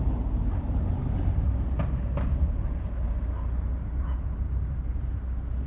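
Steady outdoor street ambience with a strong low rumble and hiss, and a few faint short sounds about one and a half seconds in.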